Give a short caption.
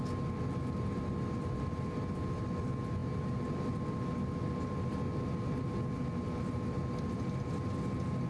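Cabin noise of an Airbus A350-900 taxiing, heard from a window seat over the wing: its Rolls-Royce Trent XWB engines and cabin systems give a steady low rumble with a constant two-note hum.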